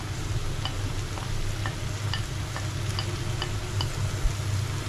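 Onion-tomato masala sizzling in a frying pan, with a utensil clicking lightly against the pan every half second or so as it is stirred. The spices (asafoetida and turmeric) have just gone in.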